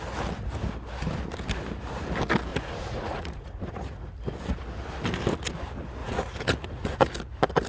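Gloved hands scraping and scooping loose dirt out of a privy pit to free a buried bottle: a gritty rustling with scattered sharp clicks and crunches of grit and small stones.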